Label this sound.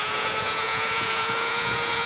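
zipline trolley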